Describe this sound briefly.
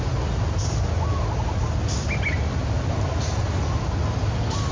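Birds calling.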